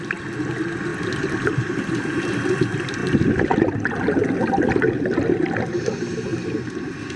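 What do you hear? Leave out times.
Underwater sound of a scuba diver breathing through a regulator: a continuous bubbling gurgle.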